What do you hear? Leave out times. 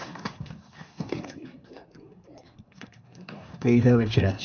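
Plastic fish-shipping bags and a foam insulation liner crinkling and rustling on and off as hands press and arrange them inside a cardboard carton.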